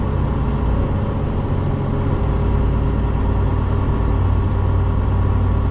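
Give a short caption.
Semi truck's diesel engine running steadily as the tractor rolls slowly across a gravel yard, heard from inside the cab as an even low rumble.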